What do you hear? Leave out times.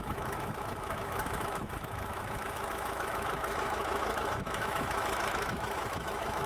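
Caterpillar D7 crawler bulldozer's diesel engine running steadily, with small rises and falls in level while the blade is worked on its old hydraulics.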